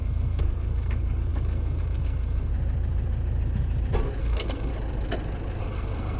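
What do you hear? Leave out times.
Zetor 7745 tractor's four-cylinder diesel engine idling steadily.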